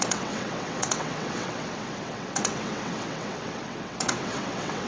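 Computer mouse clicking four times, a second or more apart, each a quick double click of button press and release, over faint hiss.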